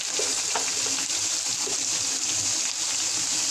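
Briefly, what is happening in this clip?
Chicken pieces sizzling as they fry in hot oil in a karahi while being stirred with a spatula.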